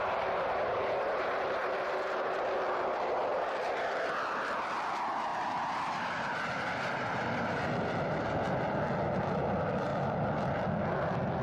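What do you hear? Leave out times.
Jet engine noise from F-15 Eagle fighters taking off and flying past: loud and continuous.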